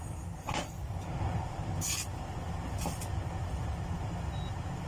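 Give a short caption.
Oil heating in a non-stick pan on an induction cooktop.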